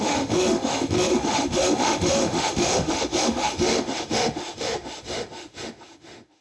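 Hand saw cutting through wood in quick, even back-and-forth strokes, about four or five a second, growing fainter and stopping shortly before the end.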